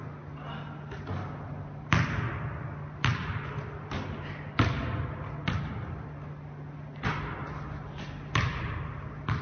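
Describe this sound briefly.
A basketball bouncing on a hardwood gym floor.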